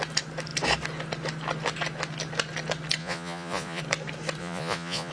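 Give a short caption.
Close-up eating sounds of shrimp: shells crackling and crunching as they are bitten and chewed, in a dense, uneven run of sharp clicks. A steady low hum lies underneath.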